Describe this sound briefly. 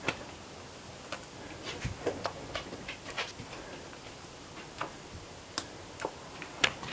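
Mayonnaise squeeze bottle being squeezed over English muffins on a metal baking sheet: scattered light clicks and ticks.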